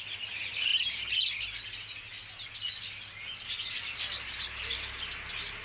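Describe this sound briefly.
Many caged songbirds chirping and twittering at once, a dense, continuous chorus of short high calls, over a low steady hum.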